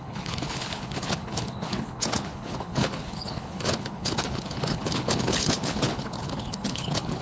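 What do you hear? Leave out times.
Hand work in an overgrown shrub border: irregular sharp clicks, snips and rustles of branches being cut and handled.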